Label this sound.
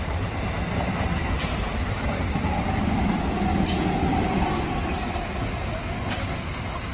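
train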